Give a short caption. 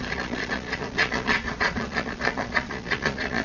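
Scratching the coating off a scratch-off lottery ticket.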